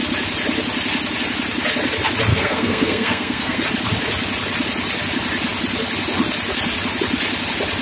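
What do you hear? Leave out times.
Coal crusher running steadily.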